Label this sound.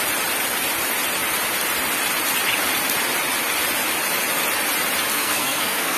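rain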